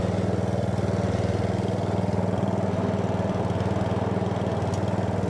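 Atco Balmoral 17SE cylinder mower's petrol engine running steadily, with its belt drive engaged and turning the mower.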